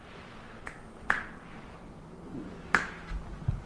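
Two sharp snapping clicks about one and a half seconds apart, with a few fainter clicks around them, from hands handling a wet sheet face mask and its packet.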